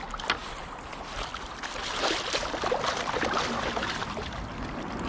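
Water splashing as a carp thrashes in a landing net at the water's edge, loudest in the middle stretch, with a single sharp click about half a second in.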